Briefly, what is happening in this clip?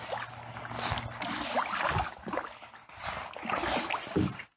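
Wooden canoe paddle pulling through still marsh water.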